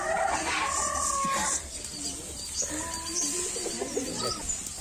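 A sharp clack of the metal wok being set on the clay stove, then a rooster crows once, a call of about two seconds, followed by softer, lower calls.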